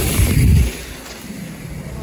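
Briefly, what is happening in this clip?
Downhill mountain bikes running down a dirt and leaf-covered track: uneven rolling and rattling of tyres and bikes over loose ground, with distant voices.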